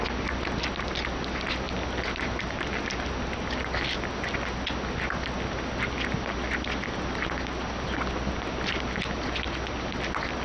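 A newborn animal suckling at a milk bottle's teat: quick, wet sucking and smacking clicks, irregular and several a second, over a steady faint hiss.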